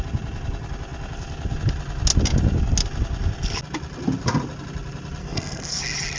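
Outboard motor idling steadily, with a few sharp knocks and clicks about one and a half to four and a half seconds in and a hiss near the end.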